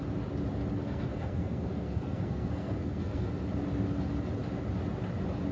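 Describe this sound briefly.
Long escalator running under a rider: a steady mechanical rumble and rattle of the moving steps and drive, with a low hum.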